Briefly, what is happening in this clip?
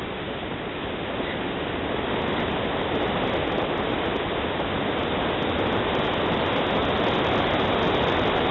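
Airflow rushing over the onboard camera's microphone on a radio-controlled E-flite Carbon-Z Cub in gliding flight.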